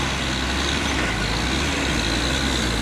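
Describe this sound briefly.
REVA armoured personnel carrier's Cummins turbo diesel engine running steadily as the heavy vehicle drives over rough ground off-road.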